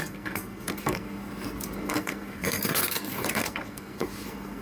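Small metal tools and parts clinking and rattling as they are handled, with a busy run of clinks about two to four seconds in and one sharp click near the end.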